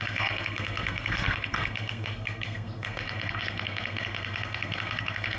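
Rapid, evenly spaced clicking from a GT Media V8 Finder satellite meter during menu setup, about ten clicks a second, with a short break about halfway through.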